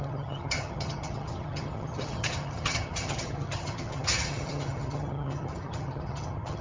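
Footsteps crunching over dry leaf litter: irregular crackles and snaps over a steady low rumble.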